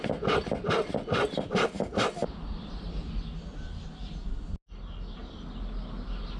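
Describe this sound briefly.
Honeybees buzzing steadily around open wooden hives, broken by a few sharp knocks as the hive is worked.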